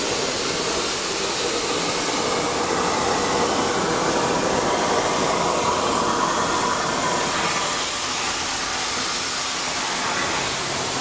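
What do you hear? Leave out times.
Hypertherm Powermax85 plasma torch on a CNC plasma table cutting steel plate: the arc gives a steady hiss. This is the final outside cut that frees the part from the sheet.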